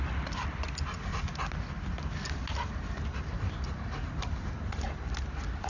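A Dogo Argentino panting, with scattered short clicks and taps.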